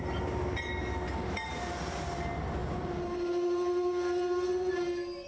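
A train rolling past with a low rumble, then its horn sounding one long note that fades out near the end.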